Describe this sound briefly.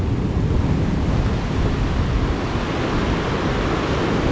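Sea surf washing against a rocky shore, with wind buffeting the microphone.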